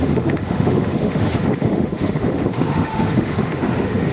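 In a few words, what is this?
wind noise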